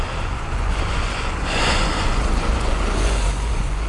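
Wind rumble and road noise on a moving bicycle camera's microphone, with traffic on the road, swelling louder for about a second around two seconds in.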